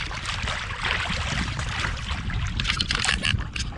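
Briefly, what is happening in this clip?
Wind rumbling on the microphone of a kayak under paddle, with water lapping and splashing at the hull.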